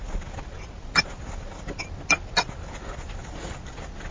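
Spatula stirring soft dough in a stainless steel bowl, faint, with several sharp clicks as the utensil knocks against the metal bowl.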